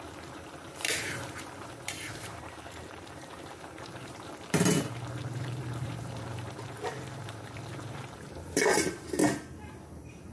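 A pot of papaya in coconut milk simmering, with a metal spoon or ladle clanking against the pot now and then: once about half a second in, again midway, and twice more, loudest, near the end.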